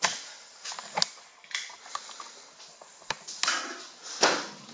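Handling noise from a handheld camera carried by someone walking, with several sharp clicks and knocks and short rustles. A door handle is gripped and a door opened toward the end, and the loudest rustle comes about four and a half seconds in.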